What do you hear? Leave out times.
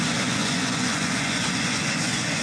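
Pilatus PC-12 NG's single Pratt & Whitney PT6A-67P turboprop running as the aircraft taxis, a steady turbine and propeller sound.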